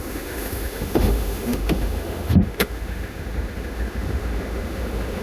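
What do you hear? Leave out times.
Car doors being handled.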